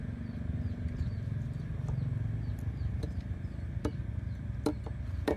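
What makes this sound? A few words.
knife chopping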